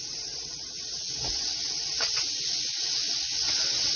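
Steady fizzing hiss of baking soda and vinegar reacting and foaming out of a clay model volcano, with a couple of faint ticks.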